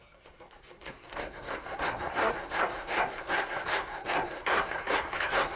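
Hand saw cutting through a wooden piece, sawing off its end with steady back-and-forth strokes, about three a second. The strokes start quietly and get louder after about a second.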